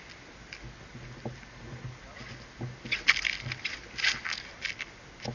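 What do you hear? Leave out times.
Cossack shashka being twirled.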